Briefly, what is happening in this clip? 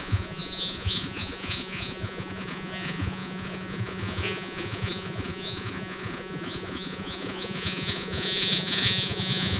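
A songbird calling in bouts of quick, downward-sweeping chirps.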